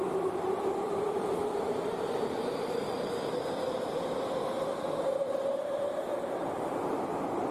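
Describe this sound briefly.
Electric subway train accelerating away from an underground platform: its traction motors whine in a steadily rising pitch over the rumble of wheels on rail, echoing in the station.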